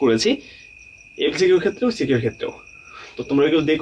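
A man speaking in short phrases with pauses. A steady high-pitched tone sounds behind him the whole time and is plain in the pauses.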